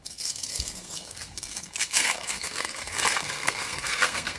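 Packaging crinkling and rustling as a newly unboxed shoe is handled, in irregular crackles that grow busier in the second half.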